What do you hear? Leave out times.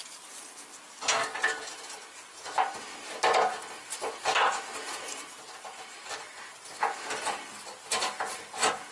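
Hands fitting an oil pan and threading its bolts from under a truck: scattered small metal clicks, taps and scrapes, with a few sharper knocks among them.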